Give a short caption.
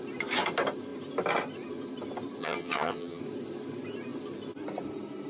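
Mahogany and maple strips knocking against each other and the workbench as they are pushed into line: a few sharp wooden knocks.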